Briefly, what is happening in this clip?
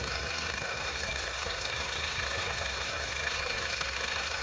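Volkswagen 2.0 TSI turbocharged four-cylinder engine idling steadily, heard from the open engine bay.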